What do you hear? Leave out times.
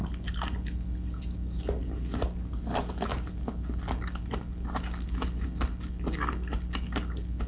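Close-miked chewing and biting of slices of crisp-type persimmon, slightly softened by ripeness, with short wet crunches and crackles scattered all through.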